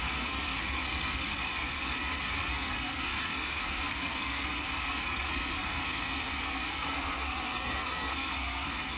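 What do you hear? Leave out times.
Riding a sport motorcycle, heard from a bike-mounted camera: wind rushing over the microphone along with the running engine.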